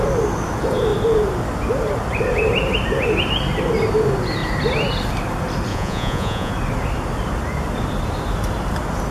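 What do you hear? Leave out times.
Garden birdsong: small birds chirping in short high phrases.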